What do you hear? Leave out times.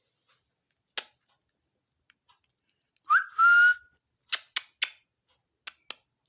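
Scattered short, sharp clicks.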